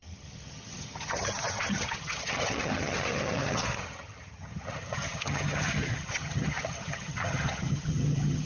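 Dog splashing as it bounds out through shallow pond water, churning up spray. The splashing eases briefly about halfway through, then picks up again.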